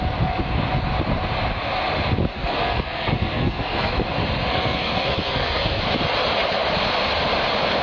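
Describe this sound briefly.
Two-car KiHa 147 diesel railcar train running across a steel girder bridge, a loud steady rumble of wheels and engine.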